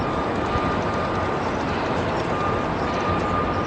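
Steady outdoor city background noise, an even rumble with no distinct events, with a faint thin high tone that comes and goes.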